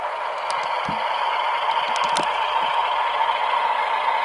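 HO-scale ALCO C628 model locomotive's Tsunami sound decoder playing a diesel engine sound through the model's small speaker as it runs, growing slightly louder, with a few scattered clicks.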